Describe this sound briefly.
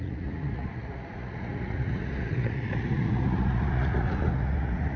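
Cars driving past and over the railroad crossing.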